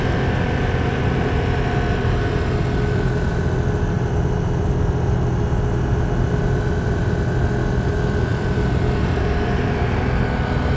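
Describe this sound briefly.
A motor scooter's engine running at steady speed, loud and close.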